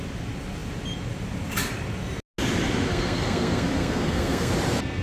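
Steady background hum of factory ventilation and machinery. It breaks off for an instant about two and a half seconds in, then comes back louder.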